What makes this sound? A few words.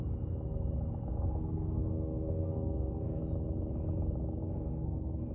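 engine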